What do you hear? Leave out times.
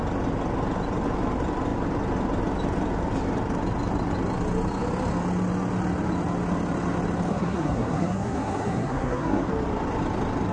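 Onboard sound of a 1996 Nova Bus RTS-06 transit bus: its Detroit Diesel Series 50 four-cylinder diesel with Allison transmission running steadily.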